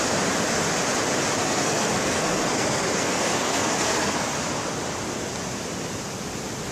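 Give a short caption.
Ocean surf breaking and washing up a sandy beach.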